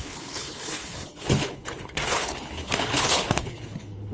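Thin plastic shopping bags rustling and crinkling as they are handled, in several short bursts, the loudest about one and a half seconds in and around three seconds in.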